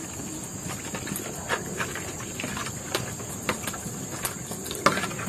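Scattered light clinks and taps of a metal spoon in a small wok as water is poured in and the fish curry is stirred, over a steady high chirring of insects.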